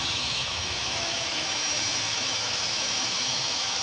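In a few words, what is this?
van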